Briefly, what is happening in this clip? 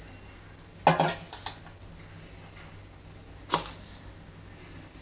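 Kitchen utensils knocking on a stainless-steel bowl.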